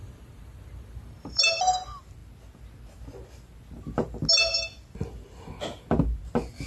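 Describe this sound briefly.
Sony Handycam camcorder's touch-panel beeps.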